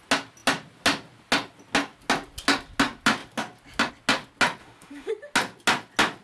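Hammer striking the rim of a terracotta clay pot again and again, sharp knocks about two to three a second with a short pause near the end, as it is tapped to crack the pot from the top.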